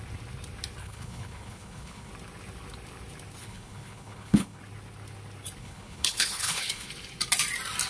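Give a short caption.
A wok of sea snails in kimchi broth boiling hard over a gas flame.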